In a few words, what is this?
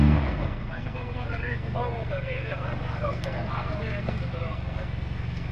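SUV engine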